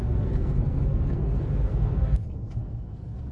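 Steady low road and wind rumble of a moving vehicle. It drops suddenly about two seconds in to a quieter road hum heard inside the cabin.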